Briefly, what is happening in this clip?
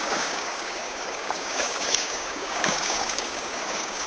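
River water rushing and splashing, with a steady rush broken by frequent irregular sloshes and splashes.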